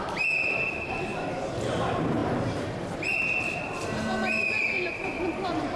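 Referee's whistle blown three times, each a steady, shrill blast of about a second: the first just under half a second in, then two close together about three and four and a half seconds in. Crowd voices carry on underneath.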